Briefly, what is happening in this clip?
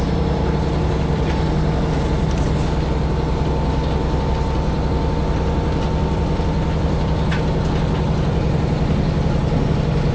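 KiHa 40 diesel railcar's engine idling at a standstill, a steady low hum.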